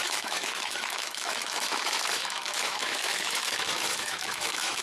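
Clear plastic bag crinkling and rustling as hands pull at it to open it: a dense run of quick crackles.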